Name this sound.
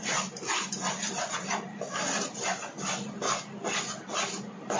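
spatula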